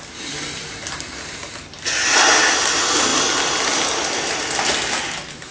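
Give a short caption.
A man blowing breath after breath into the nozzle of an empty foil wine-cask bladder to inflate it like a balloon, the foil bag crinkling as it fills.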